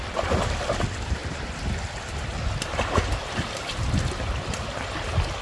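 Shallow stream running over stones, with short sharp splashes as a dog wades and lunges at salmon in the water.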